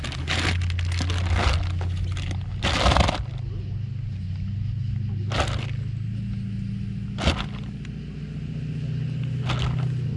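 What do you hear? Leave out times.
Plastic fish weigh bag crinkling and rustling as it is handled.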